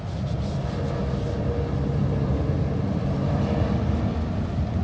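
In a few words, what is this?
truck engine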